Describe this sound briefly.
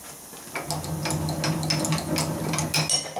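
Small hammer tapping a steel pin into a reamed hole in a part held in a machine vise.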